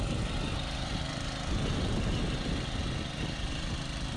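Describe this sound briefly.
7.5 hp petrol walk-behind rotary tiller running under load, its small single-cylinder engine running steadily as the rotating tines churn through the soil.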